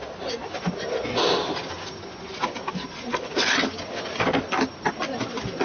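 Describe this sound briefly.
Wooden parts of a toy plane handled and fitted together on a workbench: scattered clicks and knocks of wood on wood, with stretches of rubbing and scraping.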